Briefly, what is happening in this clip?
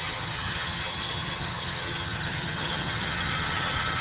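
Corded circular saw running through a sheet of plywood in one long, continuous cut, its high whine wavering slightly in pitch as the blade loads.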